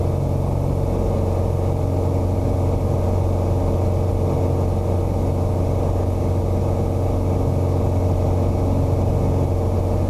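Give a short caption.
Piper Arrow's four-cylinder Lycoming engine and propeller droning steadily in flight, a low, even hum.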